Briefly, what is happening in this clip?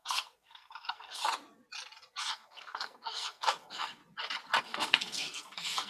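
Scissors cutting patterned craft paper along a traced line.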